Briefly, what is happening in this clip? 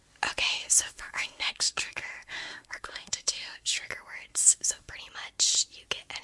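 ASMR whispering close to a microphone, broken by many quick small clicks.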